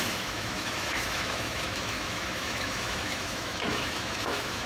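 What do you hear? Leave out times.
Wooden spoon stirring pasta and sausage in a stainless steel skillet, knocking and scraping against the pan over a steady sizzle of the simmering liquid.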